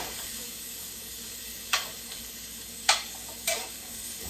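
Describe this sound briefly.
Onions and sweet peppers sizzling in butter in a skillet while being stirred with a spoon.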